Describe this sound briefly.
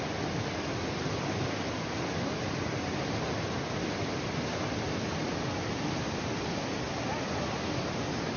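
Fast-flowing mountain river rushing over rocks, a steady, unbroken loud noise of turbulent water.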